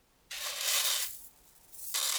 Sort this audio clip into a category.
Sound effects > Objects / House appliances